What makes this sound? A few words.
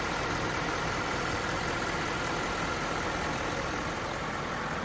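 truck engine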